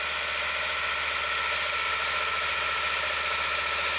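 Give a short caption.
Same Laser 100 tractor's diesel engine running steadily under load while pulling a disc plough through the soil.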